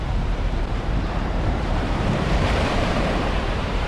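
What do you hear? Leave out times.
Surf breaking and washing up the beach, with wind rumbling on the microphone.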